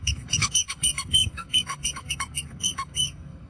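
Small pink rubber pig toy squeaking: about fifteen short, high squeaks in quick succession over some three seconds, each one rising then falling in pitch.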